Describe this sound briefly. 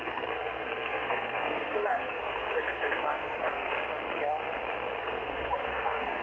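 Icom IC-R30 receiver tuned to an HF aeronautical channel in upper sideband (8918 kHz): steady static hiss with weak, broken radio voice traffic.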